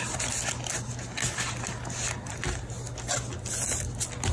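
Paper bills and cash envelopes being handled: soft rustling and crinkling with scattered light clicks and taps.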